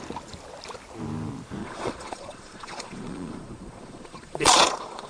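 A single shotgun shot about three-quarters of the way in, sharp and very loud, with a short echoing tail. Before it, only a low steady background.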